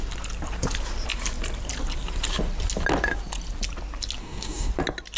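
Mukbang eating sounds: chewing, and fingers mixing rice on steel plates, with many small clicks and smacks. Dal is poured from a small glass bowl over rice a few seconds in, and two sharp clicks stand out, about three seconds in and near the end.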